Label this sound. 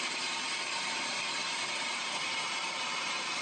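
brake lathe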